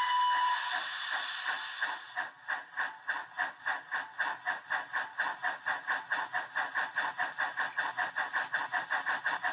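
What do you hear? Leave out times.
Dapol Terrier model steam locomotive's Howes sound decoder playing through its speaker: rhythmic steam chuffing throughout.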